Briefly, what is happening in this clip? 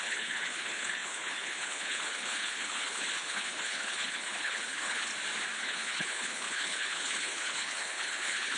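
Pea-sized hail and rain pelting a concrete driveway and a parked pickup truck: a dense, steady hiss.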